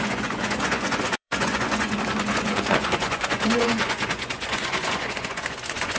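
Cake-mix bag crinkling and rustling in quick, irregular clicks as it is shaken to sprinkle the dry mix over the peaches. The sound cuts out completely for a moment about a second in.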